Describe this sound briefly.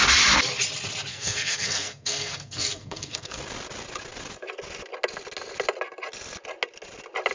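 A sheet of P220 sandpaper rubbed by hand over a raw wooden cradled board.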